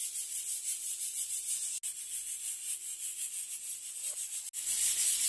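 Steady hiss with a faint low hum, broken by two brief silences, about two seconds and nearly five seconds in; the hiss is louder after the second silence.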